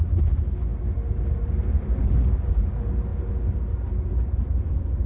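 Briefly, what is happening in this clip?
Bus driving at road speed, heard from inside at the front.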